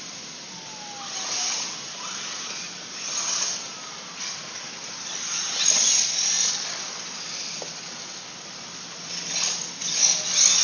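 Traxxas 1/16 Slash VXL RC truck's brushless motor whining, rising and falling in pitch as it speeds up and slows, with bursts of hissing spray from its tyres on wet pavement. It is loudest twice, about five and a half and ten and a half seconds in.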